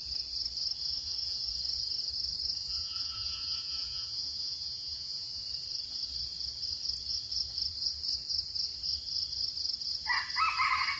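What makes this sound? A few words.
junglefowl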